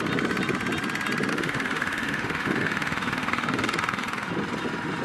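Two-wheel walking tractor's single-cylinder diesel engine running under load, a steady rapid firing pulse as it drives its trailer through deep mud. A faint steady high whine sits over it.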